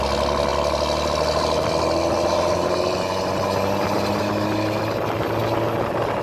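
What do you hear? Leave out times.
Diesel pickup truck engine towing a trailer under hard acceleration.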